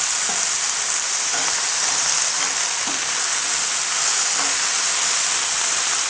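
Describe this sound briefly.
Vegetables (mushrooms, zucchini and snack peppers in oil and balsamic vinegar) sizzling steadily on a preheated cast-iron griddle plate, with a few faint light knocks.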